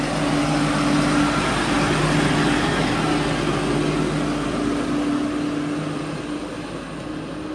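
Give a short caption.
Loaded Isuzu truck's diesel engine working hard as it climbs and passes close by, mixed with motorcycles and cars going past. The sound swells and fades several times as vehicles pass.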